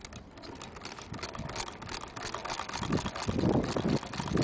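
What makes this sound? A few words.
sewing machine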